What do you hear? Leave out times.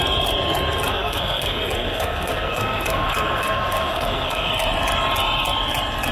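Model railway train running along the track.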